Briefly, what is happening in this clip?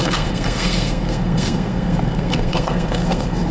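A cardboard amplifier box being opened by hand.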